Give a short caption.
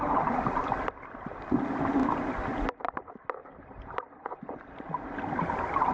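Muffled water sloshing and gurgling, heard through a camera held just under the surface.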